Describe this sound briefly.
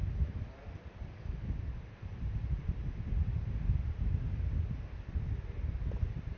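Wind buffeting an outdoor microphone: an uneven low rumble that swells and dips.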